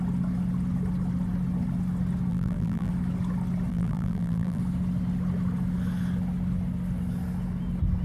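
A motor's steady low hum, unchanging throughout, over the soft trickle of a small stream running through grass.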